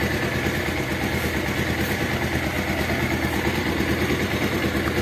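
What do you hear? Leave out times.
Bajaj Pulsar DTS-i single-cylinder engine idling steadily after its scissor gear and timing chain were reworked, without the harsh noise it had before, which the mechanic takes as the problem solved.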